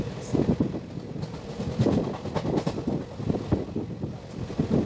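Triveni Express passenger train running at speed, its coach wheels clattering irregularly on the track, heard from the coach's open door.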